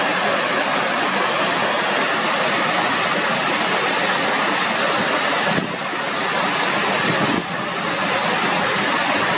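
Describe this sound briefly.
Steady rush of water cascading down a wide, smooth rock face.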